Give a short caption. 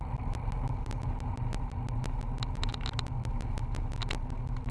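Wind rushing over a bike-mounted action camera's microphone at about 20 mph, a loud steady roar mostly in the low end, with many small clicks and rattles from the bicycle rolling over the road surface.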